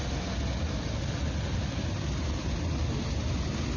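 Small rock waterfall pouring over stones and splashing into a pond: a steady rushing of water.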